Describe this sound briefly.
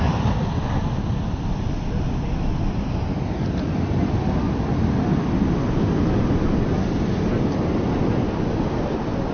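Steady rushing roar of large ocean waves breaking, with a faint indistinct voice.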